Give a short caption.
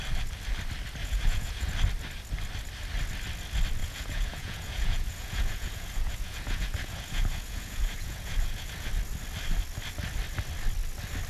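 Footsteps crunching in snow at a steady walking pace.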